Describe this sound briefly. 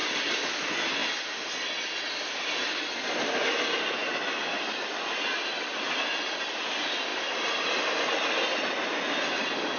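Freight cars rolling past close by: steady wheel-on-rail noise with a faint, wavering high-pitched wheel squeal and clicks of wheels over the rail joints.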